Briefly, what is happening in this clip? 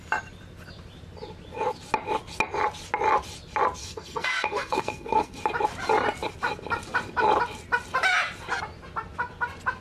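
Village yard ambience of chickens clucking and small birds chirping, with water sloshing and splashing as cut potatoes are washed by hand in a clay bowl.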